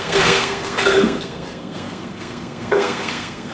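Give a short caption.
Scattered things being picked up off a hard floor: a string of short clatters, knocks and rustles as headphones, cables and clothes are handled.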